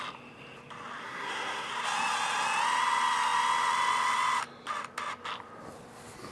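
Cordless drill driving a screw into a silicone-filled old mounting hole in a fiberglass boat hull: the motor whines for about four seconds, its pitch rising a little partway through, then stops abruptly, followed by a few short spurts.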